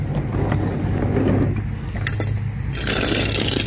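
Handling noise: a few light clicks and clinks, then a crinkling rustle about two and a half seconds in as a crumpled white bag is picked up, over a steady low hum.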